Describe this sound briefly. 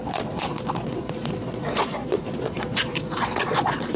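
A person chewing and biting food close to the microphone: wet mouth sounds made of many short, sharp clicks and crunches at an irregular pace, over a faint steady hum.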